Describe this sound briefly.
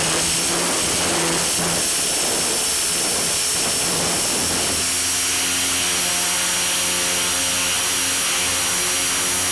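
Blade mCP X BL micro RC helicopter's brushless electric motor and rotors heard from a camera riding on the airframe: a loud, steady high whine over a low hum.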